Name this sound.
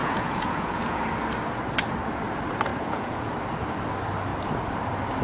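traffic noise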